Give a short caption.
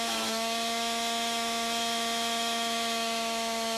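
Stihl MS361 two-stroke chainsaw, with a new piston and lower transfer porting, on a chainsaw dyno pull.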